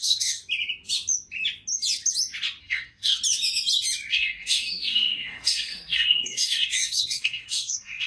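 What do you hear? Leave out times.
Oriental magpie-robin singing loudly and without pause, a rapid, varied stream of whistles and chirps.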